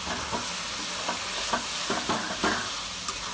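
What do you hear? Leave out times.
Pumpkin cubes frying in oil in a metal karai, sizzling steadily.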